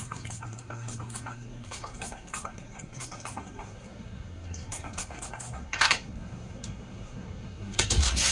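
Light clicks and taps of toiletry bottles being handled over a low steady hum, with a short hiss of body splash being sprayed about two-thirds of the way in and a louder bump near the end.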